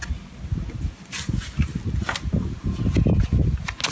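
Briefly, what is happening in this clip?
Car wheel being handled on its hub: scattered light clicks and knocks of the wheel and lug nuts, over an uneven low rumble.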